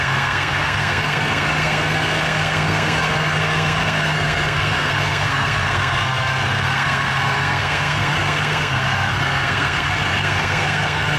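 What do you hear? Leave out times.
Micro sprint car engine running hard at racing speed, heard from the open cockpit, its pitch rising and falling as the throttle is worked through the turns.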